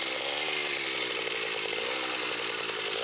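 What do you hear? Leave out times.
Petrol-powered jackhammer driving tent stakes into the ground.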